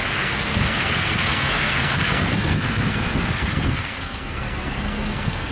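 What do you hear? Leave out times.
Stalled traffic on a snowbound street.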